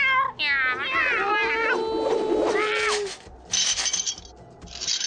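Kittens meowing: several quick, high, bending meows, then a longer held call with another meow rising over it. Near the end come two short hissy noises.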